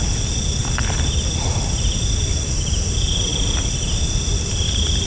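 Crickets and other night insects chirring steadily in several high, unbroken tones. A pulsing trill swells in and out several times, and a few faint clicks are heard.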